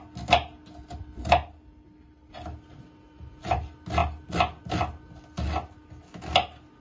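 Kitchen knife chopping an onion into large pieces on a wooden cutting board: about a dozen uneven knocks of the blade through the onion onto the board, coming faster in the second half.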